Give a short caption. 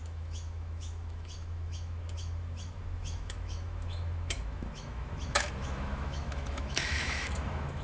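An A-BF electric screwdriver whirring in short runs, about five brief bursts, as it backs screws out of a metal hard-drive caddy. Between the runs come small clicks and clatter of screws and the sheet-metal bracket being handled.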